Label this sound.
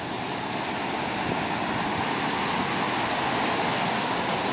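ocean surf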